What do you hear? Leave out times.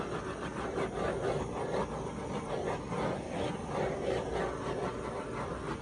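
Hand-held butane torch burning with a steady rushing hiss as it is swept over wet acrylic paint.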